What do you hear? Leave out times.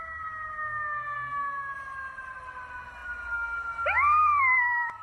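A siren's long, slowly falling wail.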